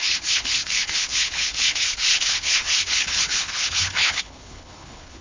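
Hand sanding a pine board with a sanding block: faint, quick back-and-forth scratching at about five strokes a second, stopping near the end.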